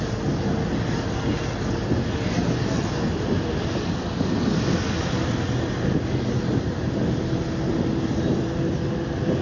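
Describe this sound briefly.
Inside a moving bus: the bus's engine running and a steady road rumble, with a faint whine that drifts slowly up in pitch.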